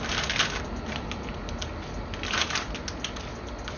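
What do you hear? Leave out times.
Chip bag crinkling and rustling as it is handled, in two denser crackly spells.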